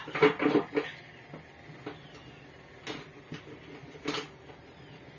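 Hand work on a stuck threaded outlet fitting in the floor of a plastic water tank, heard inside the tank. There is a run of short squeaky rubbing sounds in the first second, then faint scrapes and a couple of sharp clicks.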